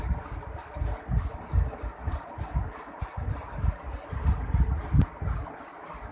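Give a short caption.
Hands patting and pressing soft dough flat on an oiled plastic sheet: irregular rubbing and dull pats, with a couple of short pauses.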